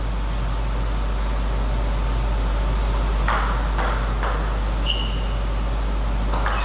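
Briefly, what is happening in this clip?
Table tennis ball on table and bats.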